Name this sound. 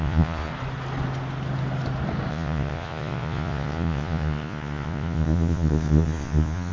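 wind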